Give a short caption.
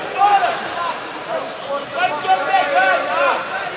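Several people shouting in an indoor sports arena, raised high-pitched calls one over another above the crowd's murmur.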